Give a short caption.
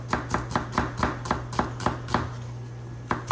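Chef's knife slicing a peeled raw potato on a cutting board.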